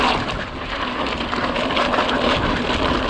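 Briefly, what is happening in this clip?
Hardtail mountain bike ridden over bare slickrock, heard close up: a steady rush of wind and tyre noise with a low rumble, and the bike clattering over the rock.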